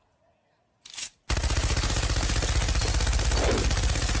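A short noise about a second in, then a machine gun firing rapidly and continuously from about one and a half seconds in.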